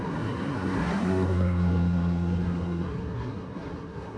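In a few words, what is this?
freight train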